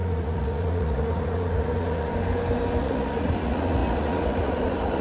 Soundscapes > Urban
A tram passing the recorder in a roundabout. The sound of the tram can be heard. Recorded on a Samsung Galaxy A54 5G. The recording was made during a windy and rainy afternoon in Tampere.